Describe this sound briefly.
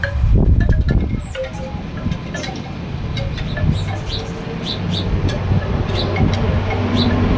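Wind buffeting the microphone.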